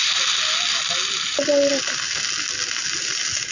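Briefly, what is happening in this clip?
Fritters of bitter greens and rice paste sizzling as they fry on a flat pan over a wood-fired clay stove.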